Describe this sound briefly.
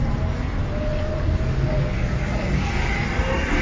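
Town street ambience: a steady low rumble of traffic, with faint distant voices.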